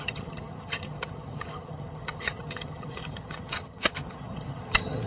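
Small plastic clicks and rattles of a Coby portable cassette player as a cassette is loaded and the lid shut, with one sharp click about three and a half seconds in, over a low steady hum.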